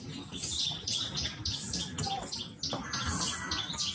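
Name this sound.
birds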